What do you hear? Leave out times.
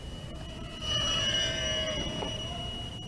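A brushed-motor micro quadcopter's onboard buzzer sounds a faint, steady high tone: its low-battery-voltage alarm.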